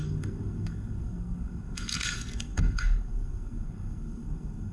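A few light clicks, then a handheld lighter being struck about two seconds in, clicking with a short hiss of gas, and a dull knock just before three seconds.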